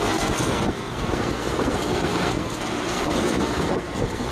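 A machine-made wind blowing hard: a steady loud rush of air with quick, irregular flutters and rattles of fabric and loose small pieces caught in it.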